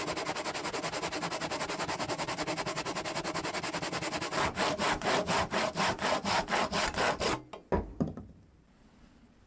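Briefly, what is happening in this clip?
Hand saw cutting through a wooden board in a homemade miter-saw guide.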